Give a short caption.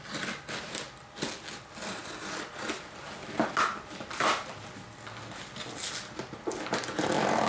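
Cardboard shipping box being opened by hand: packing tape and paper tearing and crinkling in short scattered rips and scrapes.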